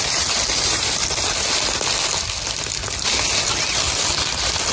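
Dry leaf litter and undergrowth rustling and crackling close to the microphone, a continuous scratchy rustle broken by many small snaps.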